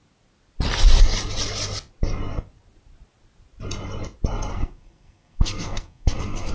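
Paper towel rubbed over a laptop's graphics chip in short scrubbing strokes, about seven with pauses between them, cleaning the chip after a hot-air reflow.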